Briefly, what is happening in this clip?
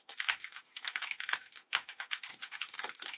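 Fast continuous typing on a Yunzii X75 mechanical keyboard with a transparent case and translucent pudding-style keycaps: a dense stream of keystroke clicks with a few brief pauses.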